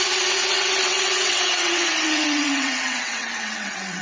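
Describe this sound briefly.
Handheld electric wood router running on a circle-cutting jig as its bit cuts a round disc from a wooden board, with a steady motor whine.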